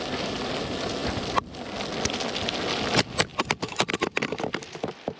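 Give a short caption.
Veteran Sherman electric unicycle's tyre rolling over a gravel track, a loud gritty rolling noise.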